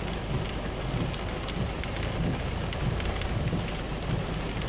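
Rain falling on a vehicle's roof and windshield, heard from inside the cab, with scattered sharp ticks of single drops and a low rumble underneath.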